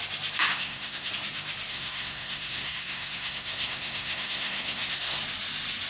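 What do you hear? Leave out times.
Pressure cooker venting steam.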